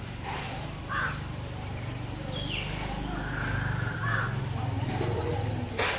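Crows cawing, with two short caws in the first second or so and other bird calls over a steady low hum. A sharp knock comes near the end.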